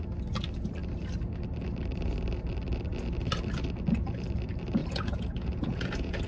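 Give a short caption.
A man drinking water from a plastic bottle, with a few faint gulps and swallowing clicks over a low steady rumble inside a truck cab.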